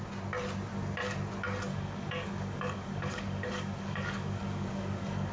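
Chopped coriander leaves being swept off a wooden cutting board into a pot of curry: about eight light scraping knocks, roughly two a second, as the board and hand work against the metal pot's rim, stopping about four seconds in. A steady low hum runs underneath.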